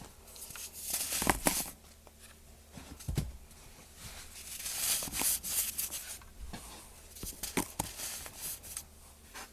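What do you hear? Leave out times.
Hands squeezing and digging through a pile of gritty baking soda and handling pressed baking soda blocks: a run of grainy crunching and scraping.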